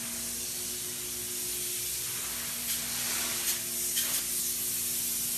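Closed-cell spray foam gun spraying with a steady hiss over a steady low machine hum, with a few short louder spurts of spray about three to four seconds in.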